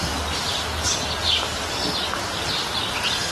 Morasko, near garbage truck depot - bird activity during light rain
swarms of birds active in a small park nearby. spacey chirps. rosters and peacocks behind the fence voicing their presence. faint sounds of a mass in a church a few hundreds meters away. worker power-washing the trucks on the other side.
Poznan, Poland